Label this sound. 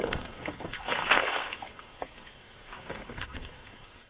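water splashing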